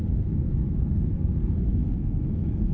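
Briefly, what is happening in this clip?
Cabin noise of a British Airways Boeing 787 Dreamliner during takeoff: the Rolls-Royce Trent 1000 engines at takeoff thrust give a loud, steady low rumble that carries on through the takeoff roll, liftoff and climb.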